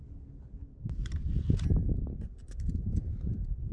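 Mamiya RZ67 Pro II medium format film camera being handled up close, its knobs turned with runs of small mechanical clicks over a low rumble of handling noise.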